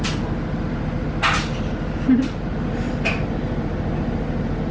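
Steady low mechanical hum, with three brief soft rustles and a short low murmur a little past two seconds in.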